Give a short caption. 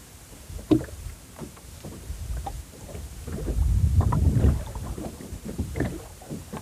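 Sounds on a small boat at sea.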